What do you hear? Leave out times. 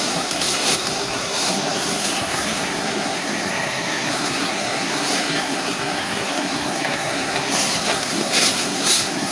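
Small shallow stream running over rocks in a steady rush of water, with a few brief clicks and rustles now and then.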